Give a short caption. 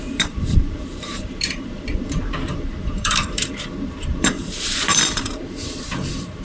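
Metal clinks and clatter of a refrigerant-pipe flaring tool, its steel flaring bar and yoke being handled, pulled apart and set down on a tile floor.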